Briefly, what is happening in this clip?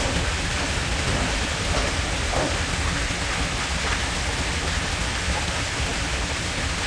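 A steady, even rushing hiss, like rain or running water, with no change in level throughout.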